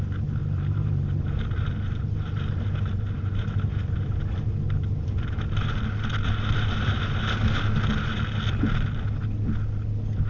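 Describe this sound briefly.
Sailing yacht's inboard engine running steadily at low revs while manoeuvring in to dock, under the rush of strong wind.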